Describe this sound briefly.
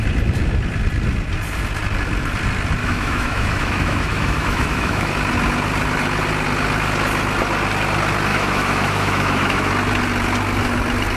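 Chevrolet pickup truck's engine running under load as it crawls up a rocky trail.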